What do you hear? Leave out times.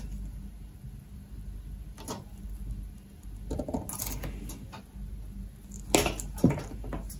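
Small side cutters snipping and nibbling through 300-ohm ladder line, cutting a quarter-inch gap out of one conductor.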